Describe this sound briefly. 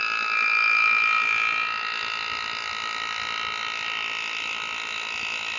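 Pneumatic engraving handpiece (air graver) running as its graver cuts into a metal plate: a steady buzz with a constant high whine.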